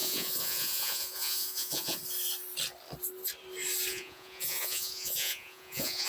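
Shop vacuum running with a steady motor hum, its hose nozzle sucking rust flakes and debris off a rusted steel cab floor. The suction noise swells and drops as the nozzle is moved over the floor.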